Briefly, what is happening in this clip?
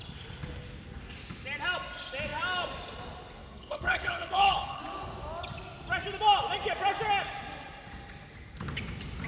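A basketball is dribbled on a hardwood gym floor, with short high sneaker squeaks in clusters during the play and players' voices in the hall.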